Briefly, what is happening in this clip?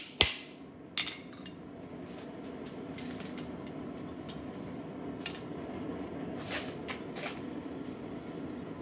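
Hand hammer striking a hot rebar cross on a steel anvil, bevelling its points.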